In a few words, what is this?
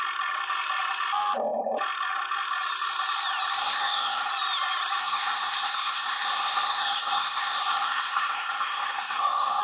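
RC excavator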